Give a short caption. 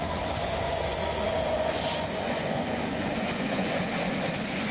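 Passenger train top-and-tailed by Class 67 diesel-electric locomotives passing close by.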